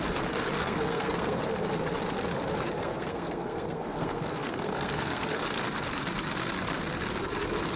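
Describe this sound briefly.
Jeep Wrangler JKU's V6 engine running steadily at low speed as it crawls up a rough dirt trail.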